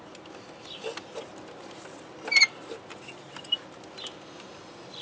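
Small metallic clicks and taps of a ground-wire terminal and bolt being fitted by hand to the engine-bay bracket, with one louder metal clink about halfway through.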